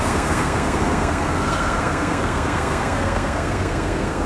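Glacier Express coaches rolling slowly along the platform: a steady low rumble.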